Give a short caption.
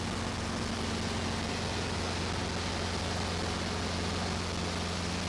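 Steady cabin drone of a Robinson R22 helicopter in cruising flight: the piston engine and rotors run at constant power, a low hum under an even rushing noise.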